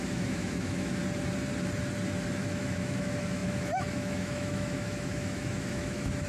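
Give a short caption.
Electric blower of an inflatable bounce house running steadily, a constant hum with rushing air.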